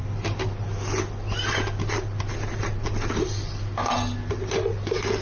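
Spoon and container clicking and scraping as ghee is spooned out to add to the pulao, in scattered short taps with the sharpest about four seconds in and a quick cluster near the end, over a steady low hum.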